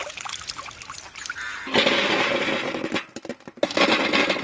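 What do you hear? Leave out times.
Water splashing and pouring, in several stretches that change abruptly from one to the next.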